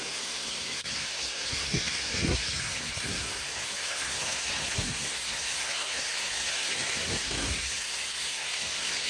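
Chicken wings deep-frying in hot oil in a large metal pot: a steady sizzle, with a few low bumps as the wings are turned.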